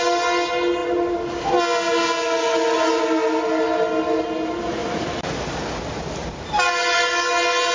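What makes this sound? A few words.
train horn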